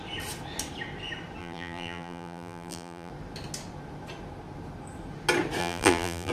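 A spoon stirring papaya pieces in beetroot-and-sugar syrup in a pan, clattering and scraping against the pan from a little past halfway through. Before that, faint bird chirps.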